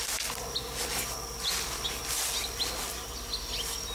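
Outdoor ambience of small birds chirping: scattered short, high chirps over a faint, steady high-pitched tone. There are a few brief, soft knocks or rustles, the clearest about half a second in.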